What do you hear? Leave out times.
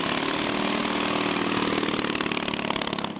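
BMW R32 motorcycle's flat-twin engine running and revving as it is ridden, its pitch rising and falling.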